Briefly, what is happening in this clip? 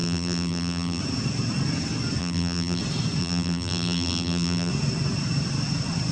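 Steady low rumble of distant motor noise.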